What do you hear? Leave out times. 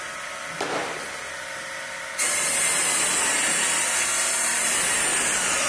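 Table saw cutting plywood panels.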